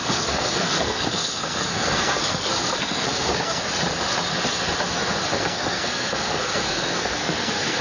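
Passenger coaches of a steam-hauled train rolling past close by: a steady rumble and clatter of wheels on the rails, with steam hissing throughout.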